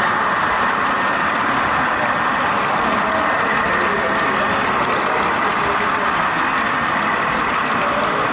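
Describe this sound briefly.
Model trains running on a large layout.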